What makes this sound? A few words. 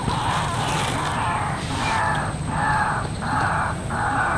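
animal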